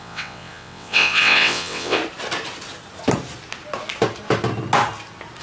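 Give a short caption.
Unpacking: hard plastic cordless-vacuum parts knocking and clicking against each other and the cardboard box, with short rustles of cardboard and paper. The knocks come singly at irregular intervals, with quiet gaps between.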